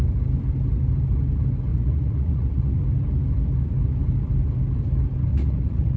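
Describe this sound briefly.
Scania coach's diesel engine and drivetrain heard from inside the passenger cabin.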